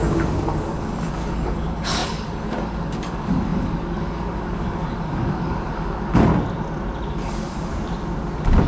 Tallinn, Kopli, Marati, trolly bus
trolly bus arrives and departs at marati station.